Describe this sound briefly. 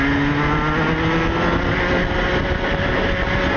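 Racing kart engine heard from on board, its revs climbing on the straights and falling under braking for corners.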